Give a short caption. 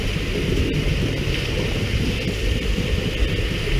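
Steady rumble of a fishing boat under way, with wind on the microphone and a hiss of churned water alongside the hull.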